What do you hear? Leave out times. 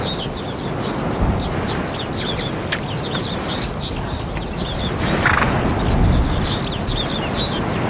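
Przewalski's horses feeding in grass.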